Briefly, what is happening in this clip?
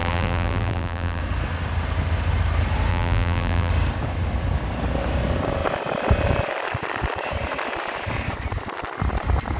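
Motorcycle engines running at riding speed, with wind buffeting the microphone in uneven gusts.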